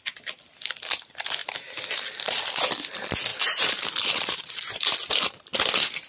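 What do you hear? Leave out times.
Plastic shrink-wrap being torn and crumpled off a DVD case.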